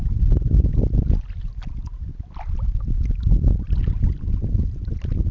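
Wind buffeting the microphone of a camera mounted on a kayak's bow, a low, uneven rumble that rises and falls in gusts, with water lapping at the hull.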